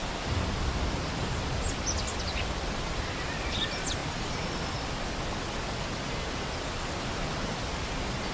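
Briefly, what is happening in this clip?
A shallow rocky stream running over stones with a steady rush of water. Small songbirds chirp in short bursts over it several times.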